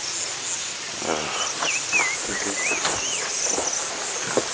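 Insects chirping in a steady, high-pitched pulsing trill, with a warbling whistle rising and falling about two seconds in and a faint distant voice.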